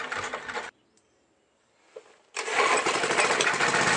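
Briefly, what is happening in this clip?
Small lawn mower engine running steadily on gasoline while it warms up before the switch to hydrogen.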